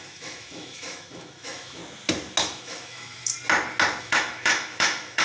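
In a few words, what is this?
hammer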